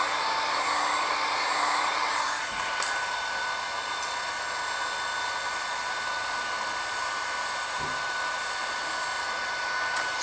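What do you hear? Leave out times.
Electric heat gun running with a steady fan whir and hiss as it heats vinyl wrap film.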